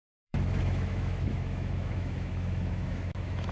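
A sailboat's inboard diesel engine running steadily while motoring on calm water: a low, even drone that cuts in suddenly about half a second in, mixed with wash and air noise.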